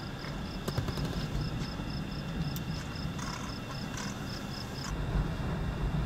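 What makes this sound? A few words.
insect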